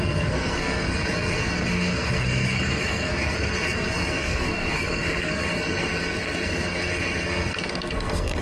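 Fishing kayak's electric trolling motor running steadily, a low hum with a thin high whine, as the boat moves along the bank. A few light clicks near the end.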